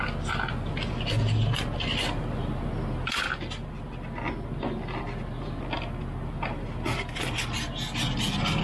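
Hands rubbing and scraping against a styrofoam shipping box and its plastic wrap while lifting out propellers mounted on card squares: scattered light clicks and scrapes, with a dull knock about 1 seconds in and a sharper click about 3 seconds in.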